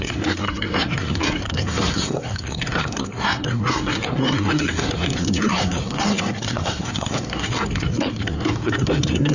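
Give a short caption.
A person eating saucy instant noodles: chewing and slurping, with many wet mouth clicks and smacks.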